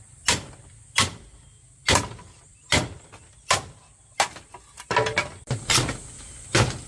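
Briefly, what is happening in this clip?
Machete blade striking green bamboo.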